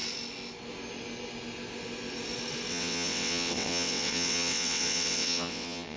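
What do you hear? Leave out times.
Wood lathe motor humming steadily while a spindle gouge makes several slicing cuts on a spinning wooden mallet head.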